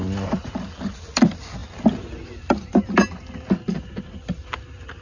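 Wooden beehive frames and a metal hive tool knocking and clicking against the hive box as the frames are handled. About ten separate sharp knocks, the loudest a little past two and a half seconds in.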